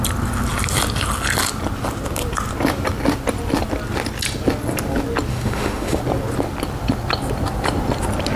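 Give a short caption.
Close-miked chewing of a mouthful of balut duck embryo, with soft, irregular wet clicks and small crunches from the mouth.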